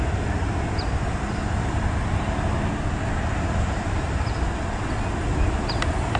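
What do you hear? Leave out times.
Steady rumble of nearby road traffic, cars and trucks driving by, with a low engine hum that comes and goes.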